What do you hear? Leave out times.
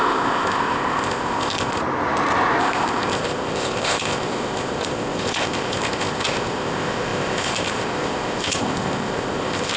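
Sharp clicks and knocks of kitchen utensils handling crispy fried food, scattered irregularly.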